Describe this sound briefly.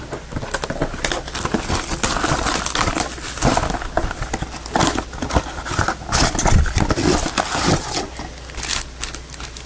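Plastic shrink wrap being torn off Panini Mosaic mega boxes and crumpled, with the cardboard boxes and foil card packs handled: an irregular run of crinkling, tearing and crackling.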